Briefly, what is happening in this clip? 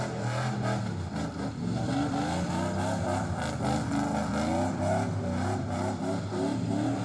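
Chevrolet short-box pickup's engine revving hard during a burnout, its pitch rising and falling again and again, over the noisy hiss of the rear tyres spinning on the pavement.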